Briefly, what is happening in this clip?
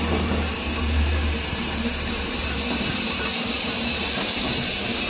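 High-level toilet cistern refilling: a steady hiss of water running in through the inlet valve, slowly getting louder as its pitch sinks a little.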